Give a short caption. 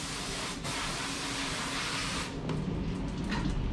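Compressed-air blow gun hissing in two long blasts.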